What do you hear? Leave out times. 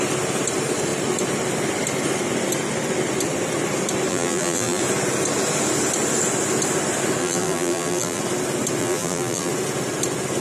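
A motor vehicle running steadily, with engine hum and road noise heard on board.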